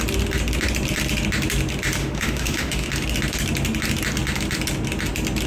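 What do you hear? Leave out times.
Steady, fast typing on a JJW Moment mechanical keyboard: stock, unlubed MX clear-top red linear switches in a half-gasket-mounted case with a polypropylene plate and no dampening, under GMK Tuzi keycaps, giving a dense stream of key clacks. The owner blames the unmodded switches for a sound he dislikes.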